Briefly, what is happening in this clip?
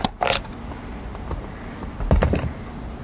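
Several sharp clicks and knocks from hands handling plastic dash trim and the camera.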